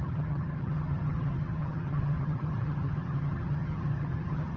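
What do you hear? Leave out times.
Steady road noise inside a car's cabin while driving at speed through a road tunnel: a low tyre and engine drone that holds even throughout.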